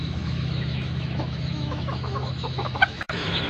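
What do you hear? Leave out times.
Free-range chickens clucking softly.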